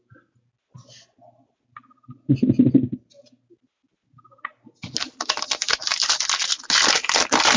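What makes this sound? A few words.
card pack wrapper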